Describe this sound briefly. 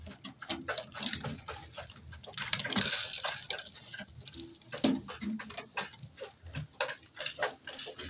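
Pigeons pecking grain in their cage, a dense run of small irregular taps.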